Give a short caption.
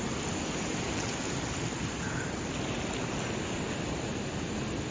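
Steady rush of fast, churning water pouring through a spillway.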